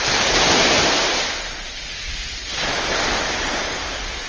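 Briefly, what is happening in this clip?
Sea surf on a beach.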